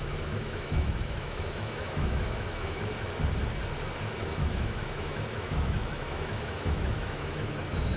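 Jet turbine running: a loud, steady rushing noise with a thin high whine above it and an irregular low rumble pulsing underneath.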